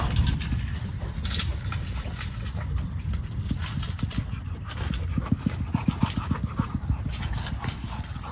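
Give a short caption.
American bully dogs playing and scuffling, panting, with scattered taps and scrapes of paws on the ground.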